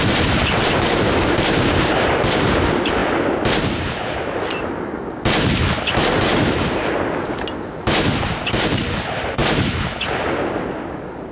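Rifle fire from several soldiers on a firing range: sharp shots in clusters at uneven intervals, each ringing out with an echo. The firing thins out and dies away near the end.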